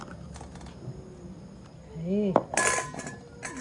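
A metal spoon clinking against a ceramic plate, with scattered light knocks. The loudest clink comes about three seconds in and rings briefly.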